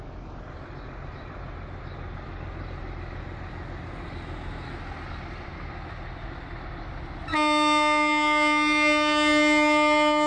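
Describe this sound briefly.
ALL diesel locomotive 6461 approaching, its engine rumble building slowly.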